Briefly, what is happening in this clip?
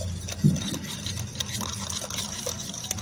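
A small metal spoon stirring sugar into milk in a miniature steel tumbler, scraping and clinking against the metal, with four soft low thumps spread through it.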